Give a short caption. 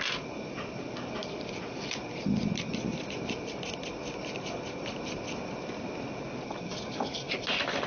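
Small clicks and rattles of plastic and metal parts handled as a soldering iron handle is put back together, its heating element and sleeve fitted into the grip.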